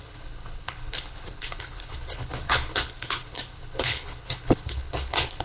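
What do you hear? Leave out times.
Laptop display's plastic bezel being pried off the panel with a thin metal pick.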